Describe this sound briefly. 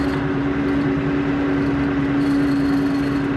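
Claas Jaguar self-propelled forage harvester running under load, chopping crop and blowing it up its spout into a trailer, together with the engine of the tractor pulling the trailer alongside.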